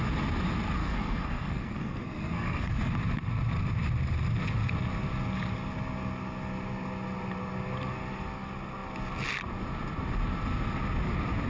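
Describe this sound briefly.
255-horsepower jet ski running at speed, its engine and water jet sounding steadily with water rushing past and wind buffeting the microphone.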